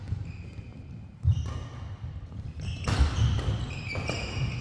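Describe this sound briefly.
Doubles badminton rally: racket strings crack against the shuttlecock again and again, with court shoes squeaking and feet thudding on the court mat.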